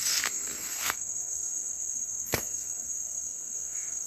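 Steady high-pitched drone of forest insects, with a brief rustle near the start and two sharp clicks, about a second in and midway, as a wire bird trap cage is handled.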